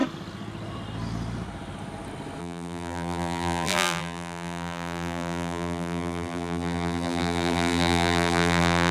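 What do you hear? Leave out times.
Air horns on decorated trucks sounding a horn call.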